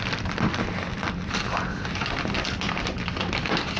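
Inflated plastic packing air pillows crinkling and crackling as they are handled and pressed into place, a scatter of irregular sharp clicks.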